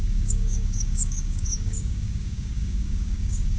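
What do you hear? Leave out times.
Orange-headed thrush singing: faint high twittering early on.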